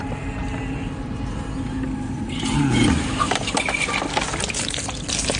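Fish-bait ingredients being poured into a large metal basin of bran feed: a hiss of falling grain with scattered ticks, starting about two and a half seconds in, over a steady background hum.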